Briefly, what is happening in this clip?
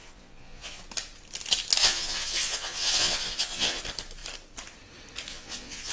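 Foil wrappers of Panini Contenders football card packs being torn open and crumpled by hand.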